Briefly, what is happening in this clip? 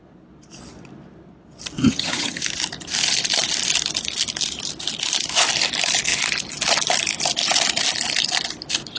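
A 1990 Score football card pack's wrapper being torn open and crinkled by hand.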